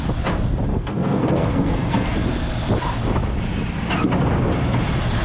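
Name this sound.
wind noise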